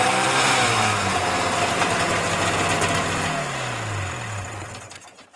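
Polaris Indy snowmobile's two-stroke engine running, revving briefly near the start, then winding down and stopping about five seconds in.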